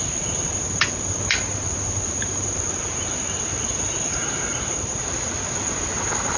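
Three sharp strikes of a steel fire striker against a piece of flint, the first just after the start and two more about a second later, half a second apart, throwing sparks that catch on char cloth. A steady high-pitched cricket drone runs underneath.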